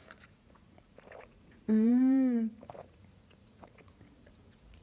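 A drink sipped through a plastic straw with soft, close-up mouth and swallowing sounds, and a single hummed "mmm" about two seconds in that rises and falls in pitch.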